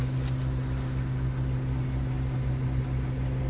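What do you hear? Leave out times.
Fishing boat's engine and deck machinery running steadily: a loud, even drone with a pulsing low beat underneath.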